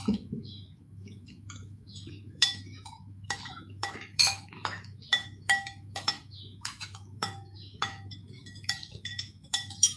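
Spoon clinking and scraping against a china bowl as the last of a plate of macaroni is scooped up quickly: a run of sharp, ringing clinks, about two a second, from about two and a half seconds in.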